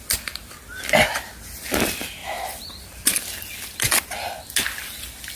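A short-handled hoe chopping into wet, grassy soil: about five sharp strikes spread unevenly, with a few softer, duller sounds of mud being moved between them.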